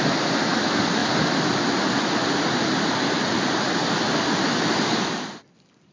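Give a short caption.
Waterfall and river rapids.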